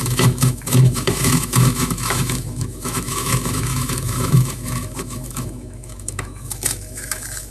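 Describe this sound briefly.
Thick, powdery freezer frost crunching and crackling under a hand pressing and scraping into it.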